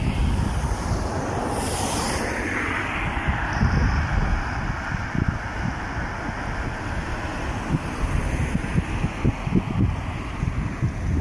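Wind buffeting the microphone in uneven low gusts over a steady rushing hiss, with a brief sharper hiss about one and a half seconds in.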